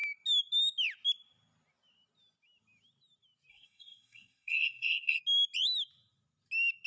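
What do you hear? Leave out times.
Oriental magpie-robin singing.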